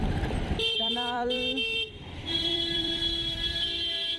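Scooter horn honked twice: a short honk about a second in, then a long, steady honk of about two seconds that shifts pitch slightly near its end.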